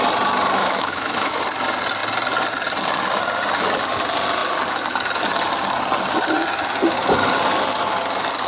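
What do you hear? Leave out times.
Homemade barrel chicken plucker running as a scalded chicken is held down into it, a loud steady whir as the feathers are stripped.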